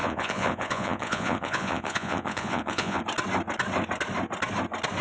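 Old 26 HP horizontal single-cylinder 'black' diesel engine of the Ruston type running steadily, with a regular rhythmic clatter of about five beats a second.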